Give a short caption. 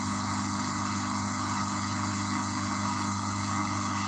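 Steady electrical mains hum with a constant hiss and a higher steady whine, from mains-powered bench equipment.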